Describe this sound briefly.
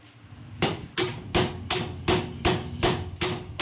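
Hammer striking the lattu part to drive it into its groove in a sewing machine head.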